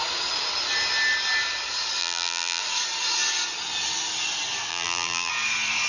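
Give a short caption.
Corded circular saw running and cutting steadily through a plywood sheet, a continuous loud cutting noise with the motor's whine over it.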